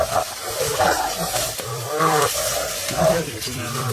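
Spotted hyenas calling in a group at a kill: a string of short cries, each rising and falling in pitch, about two a second.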